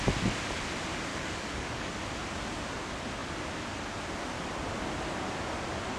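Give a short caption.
Heavy storm rain falling in a steady hiss.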